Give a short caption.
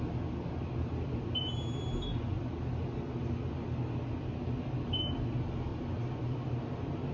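Elevator car travelling upward: a steady low rumble of the car in motion.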